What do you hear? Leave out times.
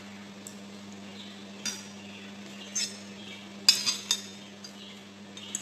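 Metal spoon and fork clinking and scraping against a ceramic bowl while eating, in irregular sharp taps, over a steady low hum.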